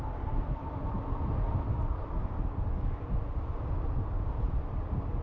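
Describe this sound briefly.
Wind buffeting the microphone of a camera on a moving bicycle: a loud, steady noise with a faint steady whine above it that fades in and out.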